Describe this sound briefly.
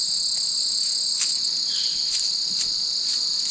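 Chorus of crickets and other insects, a steady high-pitched trill, with a low rumble underneath for the first part.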